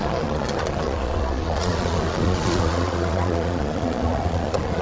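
City street traffic noise: car and truck engines running, with a low steady engine hum through the middle.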